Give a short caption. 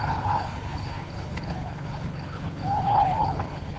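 Rural outdoor ambience.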